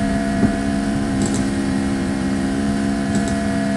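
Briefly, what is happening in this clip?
Steady electrical mains hum made of several fixed tones.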